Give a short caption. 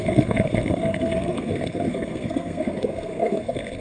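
Scuba diver's regulator breathing, heard underwater.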